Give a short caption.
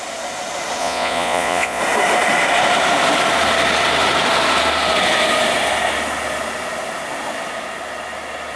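Windhoff MPV overhead line train running through the station without stopping.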